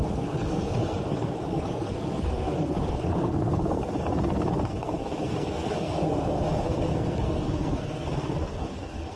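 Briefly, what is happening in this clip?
Helicopter hovering overhead with a long line slung beneath it, its rotor beating steadily.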